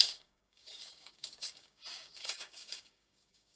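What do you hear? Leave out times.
Laser-cut wooden kit parts being handled and laid out on paper plans on a workbench.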